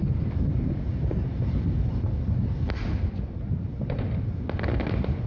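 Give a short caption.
Aerial fireworks shells bursting over a bay.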